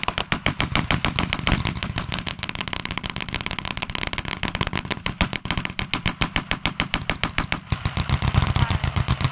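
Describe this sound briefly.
A line of water-cooled Vickers machine guns firing together in long, steady bursts of rapid fire.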